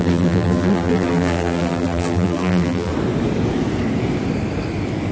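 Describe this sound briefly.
Sea surf with wind buffeting the microphone: a steady rushing noise.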